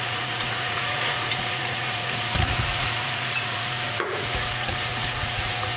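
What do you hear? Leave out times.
Sauce with julienned carrot and leek boiling and sizzling hard in a stainless steel pan as it thickens, stirred with wooden chopsticks.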